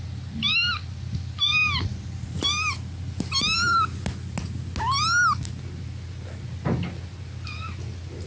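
Newborn kittens mewing: short, high-pitched calls that rise and fall, about six in quick succession and then a few fainter ones near the end, with a few sharp clicks among them.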